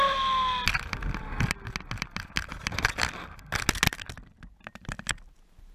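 Radio-controlled model airplane's motor whine falling away as it touches down. About a second in comes a rapid, irregular clatter of knocks and scrapes lasting some four seconds as the plane bounces and skids along the pavement and flips over onto its back. The clatter stops abruptly near the end.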